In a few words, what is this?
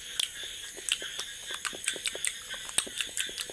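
mouth sounds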